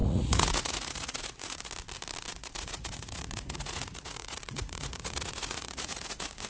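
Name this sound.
fountain firework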